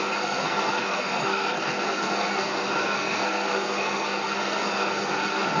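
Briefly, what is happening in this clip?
Steady whirring background noise, like a fan running.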